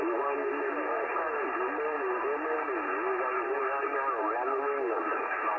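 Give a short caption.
A pileup of distant CB stations talking over one another on 27.385 MHz lower sideband, received over long-distance skip and heard through a transceiver's speaker. The overlapping voices come with several steady whistle tones and background hiss, all with the narrow, thin sound of a sideband receive filter.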